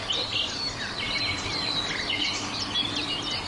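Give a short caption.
Small birds chirping and twittering over a steady low outdoor hum.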